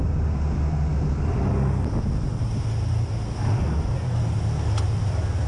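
Inshore rigid inflatable lifeboat running at speed through rough surf: a steady low engine rumble mixed with wind buffeting the microphone and rushing water, with a sharp knock about four and a half seconds in.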